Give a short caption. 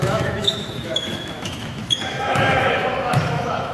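Basketball game on a hardwood gym floor: sneakers squeak in short, high chirps again and again, and the ball bounces, with the sound echoing in the hall.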